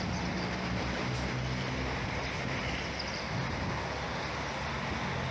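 Steady outdoor road-traffic noise with wind on the microphone, and a low engine hum underneath.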